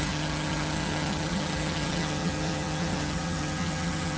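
Steady electrical mains hum, a low hum with a ladder of higher overtones, with no other sound.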